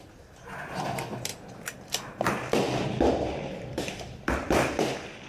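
Rifle shots on a shooting range: about ten sharp reports at irregular intervals from guns along the firing line, the loudest about two and a half and four and a half seconds in.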